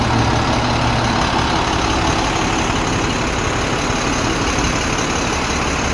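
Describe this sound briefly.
International 7400 truck's diesel engine idling steadily, a low even hum.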